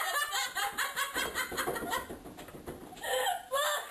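Two women laughing hard in rapid repeated pulses, with two louder bursts of laughter near the end.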